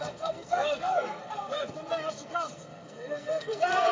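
Voices shouting around a boxing ring over arena noise, with a few sharp smacks of boxing gloves landing.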